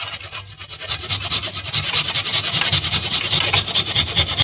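Handsaw cutting across a wooden dowel held in a vise: faint, quick back-and-forth rasping strokes that grow steadier after about a second.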